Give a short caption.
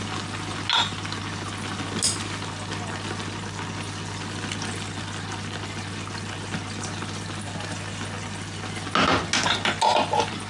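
Kimchi ramen noodles simmering in a pan on the hob: a steady faint bubbling hiss over a constant low hum.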